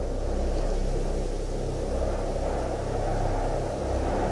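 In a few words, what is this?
rumble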